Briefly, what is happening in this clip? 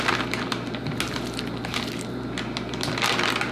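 Ziploc plastic bag crinkling in several short bursts as handfuls of marinated chicken are stuffed into it. The first burst is the loudest.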